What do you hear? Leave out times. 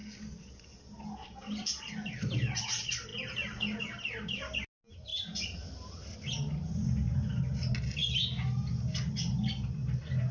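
A looped background track of bird chirps over a low steady hum.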